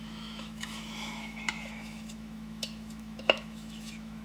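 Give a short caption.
A kitchen utensil scraping and tapping against a mixing bowl as brownie batter is scraped out: faint scrapes with a few sharp clicks.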